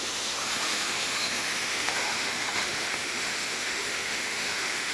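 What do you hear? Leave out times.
Thousands of magur catfish thrashing and splashing in a crowded shallow tank while a plastic crate is pushed through them. The sound is a steady hissing wash of water with occasional sharper splashes.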